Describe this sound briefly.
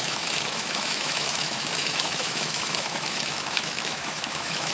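A few sharp knocks and rustling among bamboo stems and leaves over a steady watery hiss.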